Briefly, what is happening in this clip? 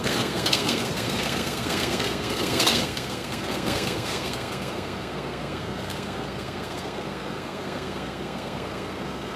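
Interior noise of a moving city bus.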